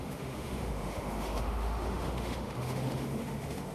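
Wind buffeting a phone's microphone outdoors: a steady low rumble and rushing noise with no clear events.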